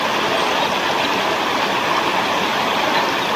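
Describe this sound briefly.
Forest stream: water flowing steadily with an even rushing and babbling sound that does not let up.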